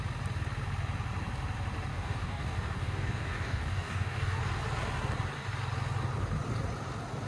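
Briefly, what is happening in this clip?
Diesel dump truck carrying soil, driving slowly with its engine running in a low, steady drone.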